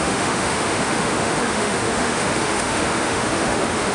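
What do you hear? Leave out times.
Loud, steady rush of a river in brown flood, with wind buffeting the microphone.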